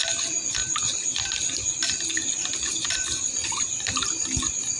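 Whisk stirring a thin milk mixture in a glass bowl: faint, irregular liquid sloshing and light ticks of the whisk against the bowl.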